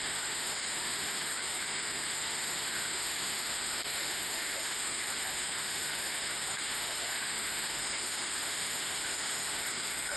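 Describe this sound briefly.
Fountain spraying fine jets of water that fall onto a statue and into its basin: a steady splashing of droplets.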